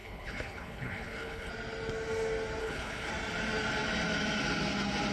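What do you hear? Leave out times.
Thameslink Class 700 electric multiple unit arriving at the platform, growing steadily louder as it draws near and passes, with a whine of several steady tones over the running noise.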